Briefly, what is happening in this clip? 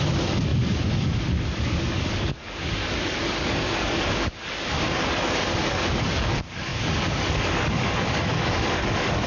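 Strong wind blowing across the camcorder microphone, over surf breaking on a rocky shore.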